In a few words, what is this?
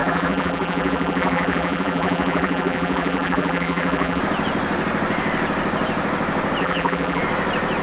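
hum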